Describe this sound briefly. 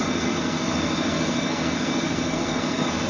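JR East Series 211 electric train standing at the platform with its onboard equipment humming steadily.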